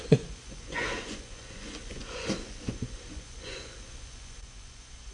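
A man breathing hard and grunting as he shifts in a seat held by a fixed, non-retracting seat belt. Two short loud bursts come near the start, followed by softer breaths, rustling of clothing and belt webbing, and a few small knocks.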